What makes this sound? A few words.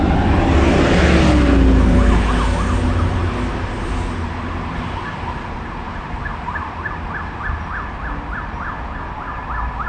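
street traffic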